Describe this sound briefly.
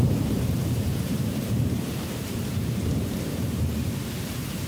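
Near-continuous thunder rumbling during a heavy rainstorm.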